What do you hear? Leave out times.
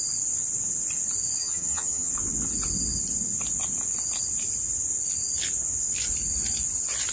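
Steady high-pitched chorus of forest insects, with faint light clicks of a spoon stirring in a metal cup.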